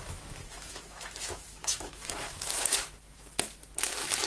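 Paper reproductions rustling and crinkling as they are handled and drawn out of a book's pockets, in uneven bursts with one sharp click just under three and a half seconds in.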